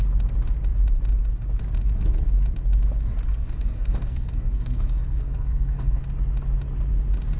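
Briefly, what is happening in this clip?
Toyota 4Runner driving over dirt-road ruts: a steady low engine and road rumble, with many small clicks and rattles as the truck bumps along.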